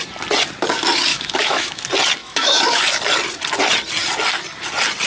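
Metal ladle scraping and clinking against a large aluminium pot, stirring a thick onion-tomato masala that is being fried in oil until the oil separates. Irregular strokes follow one another throughout.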